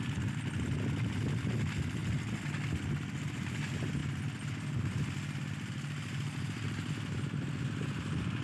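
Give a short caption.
Two-wheel walking tractors (power tillers) running steadily as they plough a muddy field, with a few short knocks along the way.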